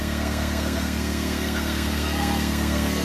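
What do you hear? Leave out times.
Generator engine on a fishing boat running steadily with an even hum.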